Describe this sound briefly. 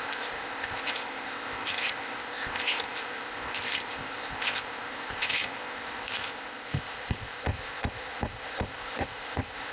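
Hammer blows driving a wooden stick leg into a hole bored in a log round.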